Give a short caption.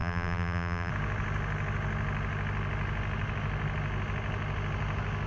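An engine running steadily at idle with an even low hum.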